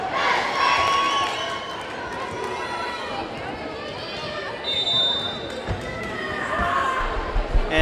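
Indoor gym crowd chatter echoing in a large hall, with a brief high referee's whistle about four and a half seconds in and a few volleyball bounces on the hardwood floor near the end.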